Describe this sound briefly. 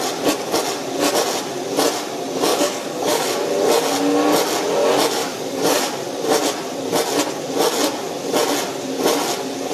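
Suzuki MotoGP racing motorcycles' inline-four engines being warmed up.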